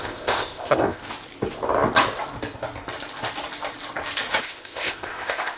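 Crinkling and rustling of foil trading-card pack wrappers as the packs are handled, in a quick run of short, sharp rustles with a louder crackle about two seconds in.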